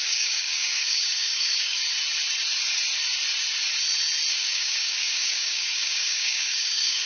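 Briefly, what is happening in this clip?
Benchtop belt and disc sander running, with a drilled pine block pressed onto its moving belt at times: a steady high hiss.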